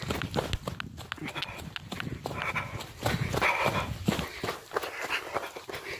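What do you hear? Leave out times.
A trail runner's footsteps on a dirt path.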